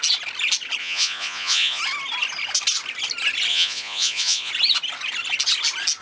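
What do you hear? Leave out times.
A flock of budgerigars chattering together, a dense, continuous mix of warbles, chirps and squawks from many birds at once.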